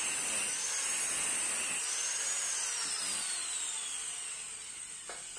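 Electric angle grinder running at speed, its high whine dipping briefly twice, then winding down with a steadily falling pitch over the last few seconds.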